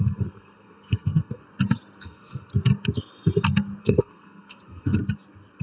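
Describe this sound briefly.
Typing on a computer keyboard.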